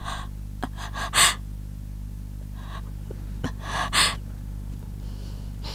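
A woman's gasping, sobbing breaths in several short bursts, the strongest about one and a half seconds in and again about four seconds in, over a steady low hum.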